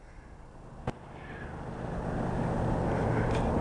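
A car driving closer along the street, its engine hum and road noise growing steadily louder. A single sharp click about a second in.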